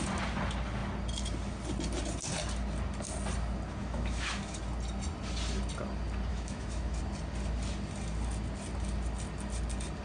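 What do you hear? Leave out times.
Kitchen knife cutting along a scale-on isuzumi (brassy chub) on a wooden cutting board, the blade rasping over scales and skin in repeated strokes.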